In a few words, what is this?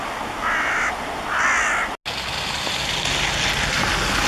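crow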